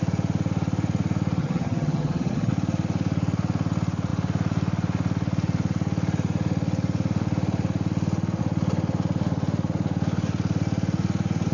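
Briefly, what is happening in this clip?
Riding lawn mower's engine running steadily as the mower drives along a dirt and grass trail.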